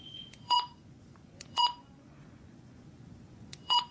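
Midland HH54VP2 weather radio's keypad beeping three times, short identical beeps at uneven spacing, each one the confirmation tone of an arrow-key press stepping the clock setting forward.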